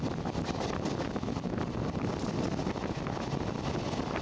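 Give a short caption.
Running noise of a moving Indian Railways passenger coach heard at an open window.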